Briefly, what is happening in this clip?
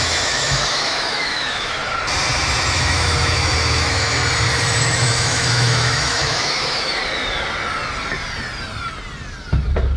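Circular saw cutting a board.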